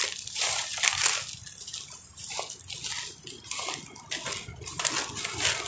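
Dry fallen leaves crunching and rustling in short, irregular bursts.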